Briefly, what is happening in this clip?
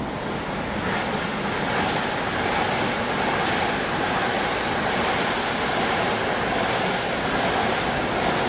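Electric train passing on the rails.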